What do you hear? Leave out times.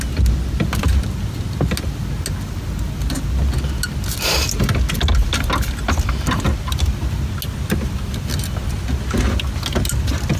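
Plastic wiring-harness connectors being unlatched and worked loose from the back of a factory CD/tape car stereo head unit: scattered small clicks and rattles.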